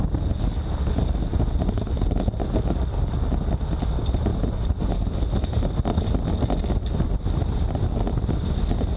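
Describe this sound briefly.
Heavy wind buffeting the microphone of a fast-moving vehicle, over the low drone of its engine and tyres on a dirt track, with a thin steady high whine throughout.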